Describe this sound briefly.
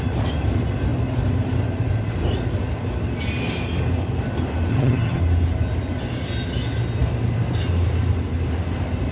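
Freight train of multi-level autorack cars rolling past with a steady low rumble.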